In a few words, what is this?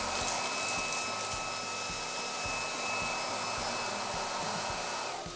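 vacuum cleaner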